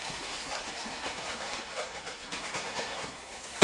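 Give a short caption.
Small plastic containers handled at a steel sink.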